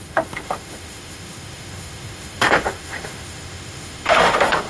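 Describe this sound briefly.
Sharp knocks of a hand tool striking bamboo: scattered single blows.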